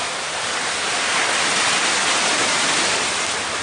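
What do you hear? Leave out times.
Ocean surf washing onto the beach.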